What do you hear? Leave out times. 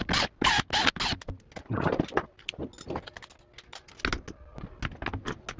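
Cordless drill-driver spinning a transmission case bolt down.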